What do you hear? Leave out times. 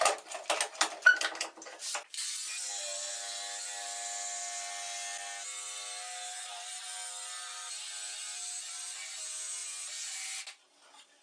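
Plywood being worked by hand and machine.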